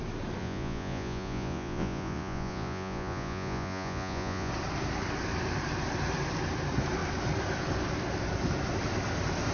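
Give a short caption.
Motor yacht under way: a steady low engine drone mixed with rushing water from the wake and wind buffeting the microphone.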